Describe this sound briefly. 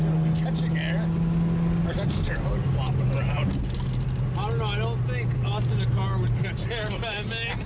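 Honda Civic four-cylinder engine, breathing through a jerry-rigged open air intake, pulling up a hill as heard inside the cabin.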